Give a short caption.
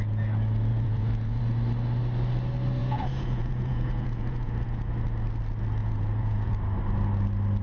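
Ford Sierra Sapphire RS Cosworth's turbocharged four-cylinder engine heard from inside the cabin, running loud and steady under load at track speed.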